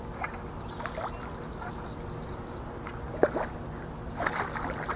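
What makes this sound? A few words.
fish splashing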